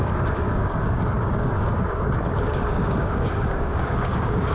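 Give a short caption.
Steady, loud rush of wind and road noise on the microphone of a moving rider, with a faint steady hum running underneath.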